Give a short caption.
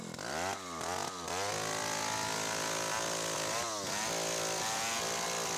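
Two-stroke Stihl chainsaw running at low speed.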